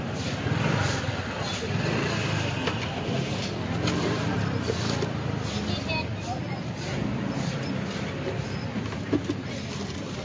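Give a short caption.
Roadside street ambience: a steady rumble of passing traffic with indistinct voices of people around.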